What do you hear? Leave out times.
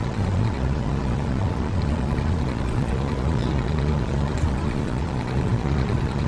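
Steady low rumble of outdoor background noise with a faint steady high tone, and no thunderclap.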